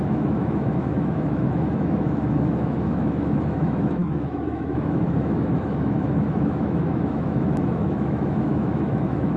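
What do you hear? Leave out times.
Steady low rumble of jet airliner cabin noise in cruise, even and unbroken.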